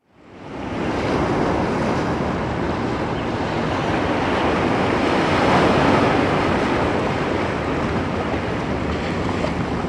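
Sea surf: waves breaking and washing in on a rocky shore, a steady rush that fades in from silence about half a second in and is loudest around the middle.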